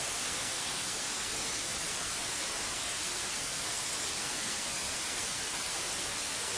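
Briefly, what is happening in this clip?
Loud, steady static hiss, even and unchanging, strongest in the highs.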